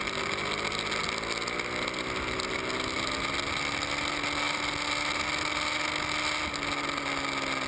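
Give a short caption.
Ducati 1199 Panigale's 1198 cc Superquadro V-twin at track speed, heard from a camera on the bike, its pitch rising and falling with the throttle.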